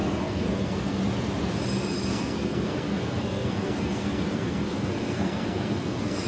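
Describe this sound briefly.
Steady mechanical hum and rushing noise of refrigerated seafood display cases.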